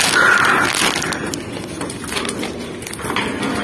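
Close rustling and crunching noise, loudest in a burst during the first second, then fainter rustling.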